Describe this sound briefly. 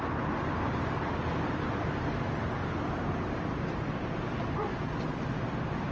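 Motor barge's diesel engine running with a steady low rumble as the barge creeps forward, over a noisy background haze.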